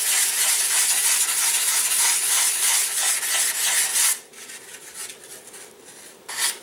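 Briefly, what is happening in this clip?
Sandpaper on a hand sanding block rubbing a wooden model-glider fuselage in quick back-and-forth strokes.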